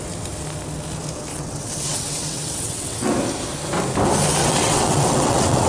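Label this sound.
sizzling meat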